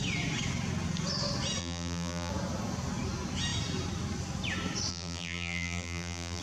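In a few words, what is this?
animal call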